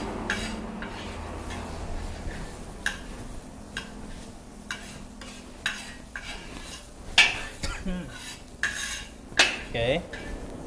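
A metal spatula scraping and clanking against a wok as fried rice is stir-fried fast over a high flame. It makes an irregular run of scrapes and knocks, the hardest strikes coming about seven and a half and nine and a half seconds in.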